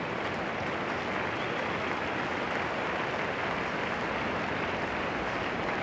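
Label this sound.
crowd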